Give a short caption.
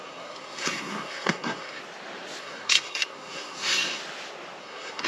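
Camp cooking kit being handled, setting up a brew: irregular small clicks, taps and short scrapes.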